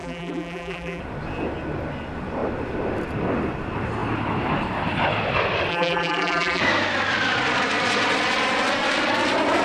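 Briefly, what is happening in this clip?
Formation of F-5N Tiger II fighters flying past.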